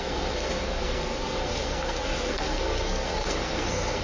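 Scattered keystrokes on a computer keyboard as text is typed, a handful of separate clicks, over a steady low hum.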